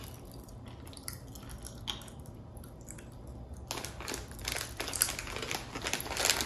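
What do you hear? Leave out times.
Popping candy crackling in a mouth: a spatter of tiny irregular pops.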